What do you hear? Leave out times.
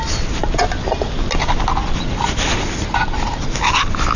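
Small clicks, clinks and rustles of fishing tackle and bait being handled while a hook is baited with sweetcorn kernels.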